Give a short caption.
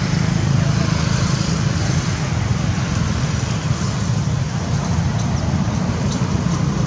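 Steady low rumble of distant road traffic.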